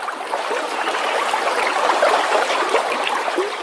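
Stream water rushing and bubbling, swelling in the middle and fading out near the end.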